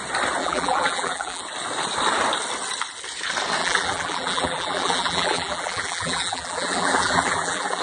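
Rain falling steadily on a cobbled street, with water splashing and running off.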